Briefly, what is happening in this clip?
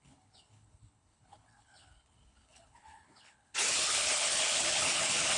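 A few faint taps.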